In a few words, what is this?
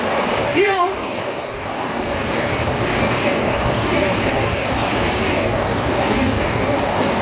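train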